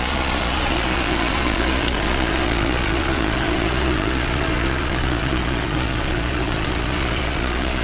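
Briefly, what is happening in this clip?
Diesel engine of a heavily loaded Thaco Foland logging truck running steadily under load.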